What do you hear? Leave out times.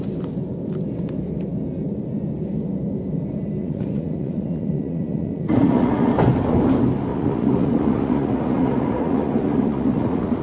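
A passenger train heard from inside the carriage while it runs.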